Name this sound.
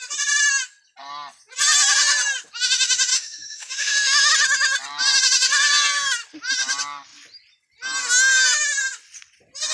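goat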